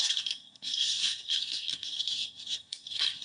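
Paper and card packaging rustling and scraping in irregular bouts as pendants are lifted out of a black card insert, with a sharp click about three seconds in.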